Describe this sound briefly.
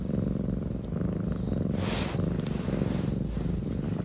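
Ragamuffin cat purring steadily.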